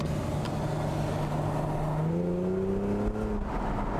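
Nissan Skyline V36 sedan's V6 engine heard from inside the cabin after a downshift. It runs steadily at first, then its note rises as the car accelerates for about a second and a half, and eases off near the end.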